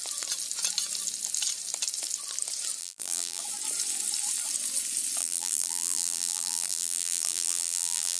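Prawns sizzling as they fry in hot oil in an iron kadai, with light ticks and scrapes from a metal spatula turning them. The sizzle breaks off for an instant twice.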